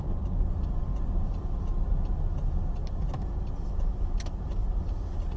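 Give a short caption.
A car's engine and road noise heard from inside the cabin while driving, a steady low rumble with a few light clicks and rattles scattered through it.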